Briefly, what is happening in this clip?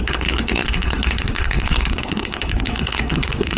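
Fast continuous typing on an R1 KBD67 Lite mechanical keyboard with GMK Laser keycaps, fitted with stock, factory-lubed Gateron Milky Yellow Pro linear switches that have seen a lot of use.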